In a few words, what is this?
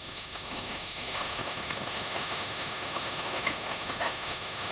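frying food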